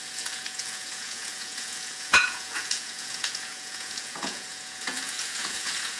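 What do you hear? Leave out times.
Sliced onions sizzling in hot oil in a nonstick frying pan as the tempering for a dal starts to fry. They are stirred with a wooden spoon, with a few sharp knocks.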